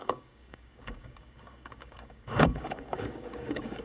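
Clicks and knocks of plastic handling as a rear-view mirror is worked off its windshield mount, with one louder knock about two and a half seconds in.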